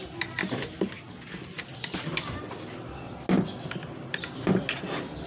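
Plastic housing of a JBL Cinema SB250 soundbar knocked and set down on a wooden workbench as it is handled and turned over: a scatter of small clicks, then two louder knocks a little over a second apart in the second half.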